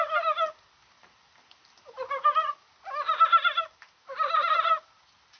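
Korean brown frogs (mountain frogs) calling in a breeding chorus: four bursts of rapid, pulsed croaking, each under a second long, with short quiet gaps between them.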